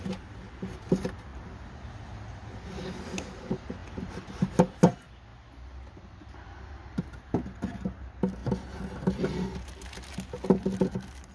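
Wooden hive frames knocking and clattering against each other and the wooden box as they are lifted and set in place: irregular sharp knocks, a cluster of loud ones about halfway and more near the end, over a low steady rumble.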